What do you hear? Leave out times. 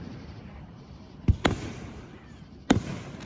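Aerial fireworks bursting overhead.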